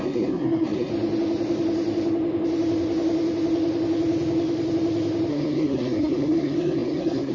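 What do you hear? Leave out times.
Air spray gun hissing steadily as it sprays clear coat onto a motorcycle frame, the hiss breaking off briefly several times as the trigger is let go, over a steady low hum.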